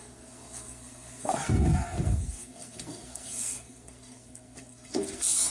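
Hand work on copper hydronic boiler piping and valves: a low thump about one and a half seconds in, then a short hiss near the end as air bleeds out of the newly fitted Honeywell SuperVent automatic air vent on the refilled system.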